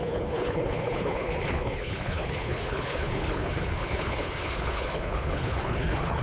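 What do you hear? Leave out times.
Jet airliner's engines at takeoff thrust.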